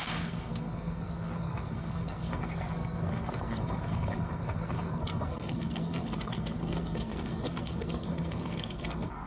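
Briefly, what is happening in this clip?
Dumpling hot pot broth simmering in an enamelled cast iron pot: a steady stream of small bubbling pops over a low hum.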